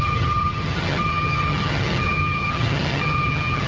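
Backup alarm of a debris-hauling truck reversing with a trailer: a steady beep repeating about once a second, four times, over a steady low engine rumble.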